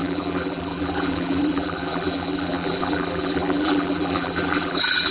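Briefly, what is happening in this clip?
Crane machinery working a hydraulic grab that holds a concrete tetrapod: a steady mechanical drone with held whining tones.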